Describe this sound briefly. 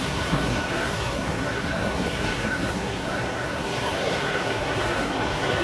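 Steady roar of jet airliner engines across the airfield.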